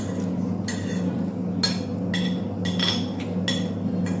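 Metal spoon clinking and scraping against a ceramic bowl during a meal: a run of about ten irregular light clinks, some with a short ring, over a steady low hum.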